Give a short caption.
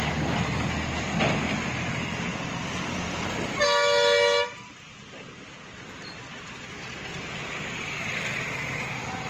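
Heavy diesel trucks and buses passing on a highway, their engines and tyres running loud.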